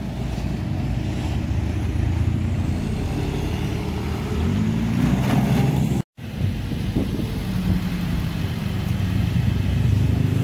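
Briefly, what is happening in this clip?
Road traffic driving past.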